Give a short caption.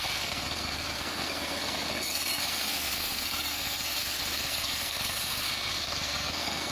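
Band sawmill running steadily, its blade sawing a teak log into boards.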